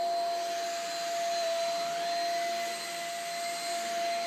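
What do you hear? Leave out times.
Shark Rocket corded stick vacuum running on carpet: a steady motor whine over rushing airflow as it is pushed back and forth.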